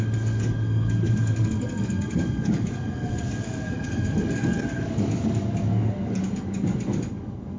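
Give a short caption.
E129 series electric multiple unit heard from on board, slowing down.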